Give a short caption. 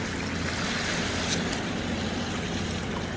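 Calm sea washing against shoreline rocks, with a small boat's engine droning steadily offshore.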